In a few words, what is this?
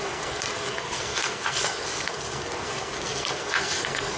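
page turning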